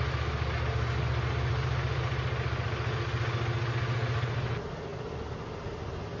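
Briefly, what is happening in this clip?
Diesel locomotive, an Amtrak EMD F59PHI, running steadily at the platform with a deep hum.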